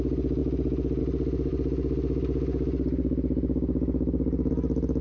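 Sport motorcycle with an F2 Racing RC Series aftermarket exhaust idling, a loud, steady, even engine note with no revving.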